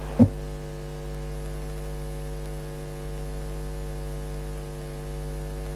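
Steady electrical mains hum with a ladder of overtones, unchanging in pitch and level. A brief soft blip comes about half a second in.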